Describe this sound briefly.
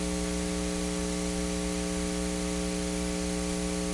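Steady electrical mains hum and buzz with a constant hiss, unchanging throughout; no voices or room sounds come through.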